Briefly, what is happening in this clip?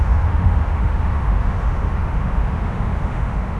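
Akita Shinkansen Komachi train running away along the rails, a steady low rumble that fades slowly. A few faint high chirps sound over it.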